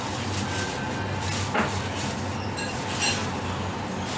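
Handling noise as a plastic-wrapped aluminium oil catch can is lifted out of its cardboard box: soft rustling with two sharp knocks, about two and three seconds in, the first the loudest.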